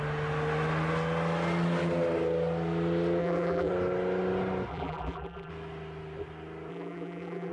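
Jaguar car accelerating past, its engine note rising through a gear, loudest about one and a half seconds in as it goes by. About four and a half seconds in there is a brief break as it shifts up, and the engine rises again as the car pulls away.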